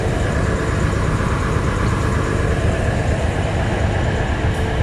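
KA Bandara airport train's engine idling at a standstill: a steady low rumble with a faint constant hum over it.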